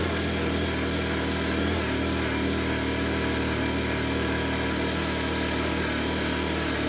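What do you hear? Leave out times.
Motorcycle engine running steadily, its engine speed shifting a few times.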